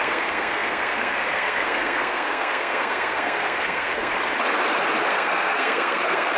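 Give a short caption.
Shallow river rushing steadily over a pebble bed.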